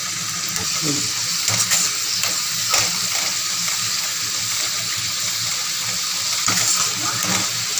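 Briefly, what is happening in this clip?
Gram-flour-battered cauliflower pakoda deep-frying in hot oil in a kadai: a steady sizzle.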